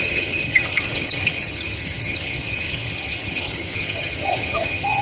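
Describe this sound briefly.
Birds chirping and calling over a steady high insect drone, with small water splashes and drips as hands work a net in shallow river water.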